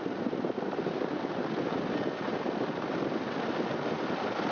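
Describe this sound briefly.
Piper Cherokee Six's single piston engine and propeller running at taxi power, heard from inside the cabin as a loud, steady noise.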